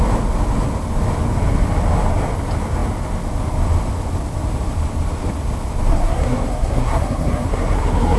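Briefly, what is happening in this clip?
Steady road noise inside a moving car's cabin: engine and tyre rumble at motorway speed, swelling louder a couple of times.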